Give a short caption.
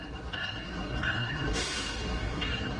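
Three BNSF GE diesel-electric locomotives moving slowly past, diesel engines rumbling and wheels clicking over the rails.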